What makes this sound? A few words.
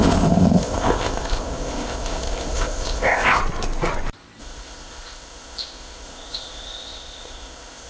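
leopard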